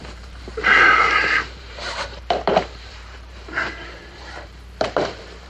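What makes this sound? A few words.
breathing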